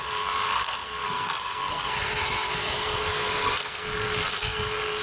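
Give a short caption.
Handypiece Pro portable electric sheep clipper running steadily with a high-pitched buzz as it cuts through dirty wool while dagging a sheep.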